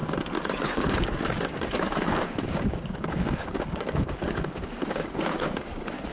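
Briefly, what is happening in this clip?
Mountain bike rolling over a rocky dirt trail: tyres crunching on gravel and loose rock, with a constant crackling clatter of the bike shaking over the bumps.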